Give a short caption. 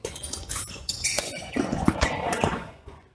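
Badminton rackets striking a shuttlecock in a fast doubles rally.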